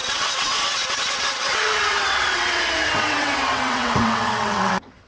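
Router running while cutting a recess into a wooden workbench through a template, then switched off about one and a half seconds in and spinning down with a steadily falling whine. The sound stops suddenly near the end.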